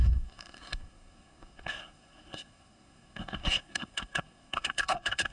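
Microphone handling noise: a loud low electrical hum for about the first half-second, then scattered scratches and, from about three seconds in, a fast run of sharp clicks and taps.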